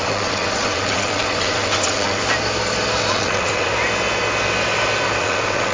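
Fire truck engine idling at the scene, a steady low hum, with voices in the background.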